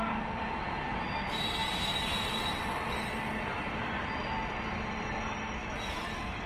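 A WAG-9HC three-phase electric freight locomotive and its covered goods wagons roll slowly past, with a steady rolling rumble and a low steady hum. A thin high wheel squeal comes and goes, strongest about one and a half seconds in.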